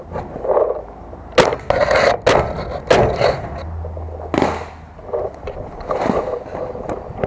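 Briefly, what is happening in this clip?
Close handling noise on a body-worn camera: cloth and gear rub and scrape against it while a paintball marker is gripped beside the lens.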